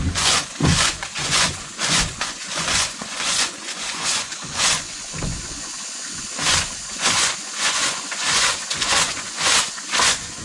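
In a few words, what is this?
knocking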